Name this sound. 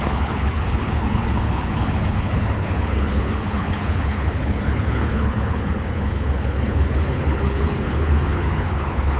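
ambient rumble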